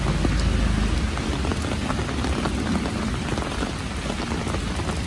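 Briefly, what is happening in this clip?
Heavy rain pouring steadily onto a wet street and pavement.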